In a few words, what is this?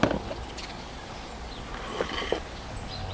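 rooster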